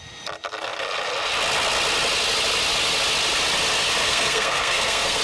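Carbide chain spun at speed on a flexible drain-cleaning shaft, whirling and scraping against the inside wall of ABS plastic pipe as it abrades the plastic. It starts faintly, builds up over about the first second and a half, then holds as a steady grinding hiss.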